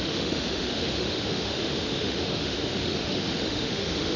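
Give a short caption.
Water pouring over a low concrete weir, a steady rushing noise that does not change.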